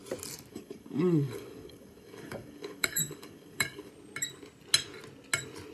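An eating utensil clinking and scraping against a dish while salad is picked up, with about five sharp, ringing clicks in the second half. A brief hummed "mm" comes about a second in.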